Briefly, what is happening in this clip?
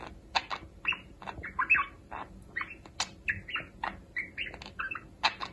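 Budgerigar and barred parakeet chattering.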